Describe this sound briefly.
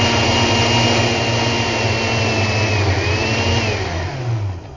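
Countertop blender running, blending yogurt, bananas and frozen fruit into a smoothie.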